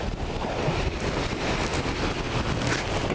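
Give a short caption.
Wind buffeting the microphone over the rush of water along the hull of a sailboat under way, with a few short clicks and knocks from the rigging and deck gear.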